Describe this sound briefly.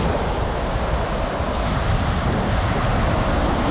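Loud wind buffeting the microphone outdoors, a gusty rush heaviest in the low end.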